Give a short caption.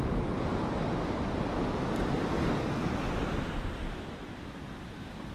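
Ocean surf breaking and washing up the beach, with wind on the microphone.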